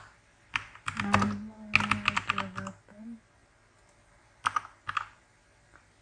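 Typing on a computer keyboard in quick clusters of keystrokes, with pauses between clusters. A person's voice sounds briefly beneath the typing between about a half and two and a half seconds in.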